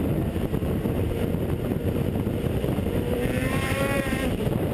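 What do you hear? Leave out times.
Ski-Doo XP snowmobile's 600 SDI two-stroke twin running hard along a trail, fitted with an aftermarket Dynoport pipe and Big Core Barker silencer.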